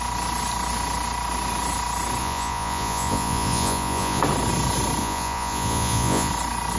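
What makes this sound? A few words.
airbrush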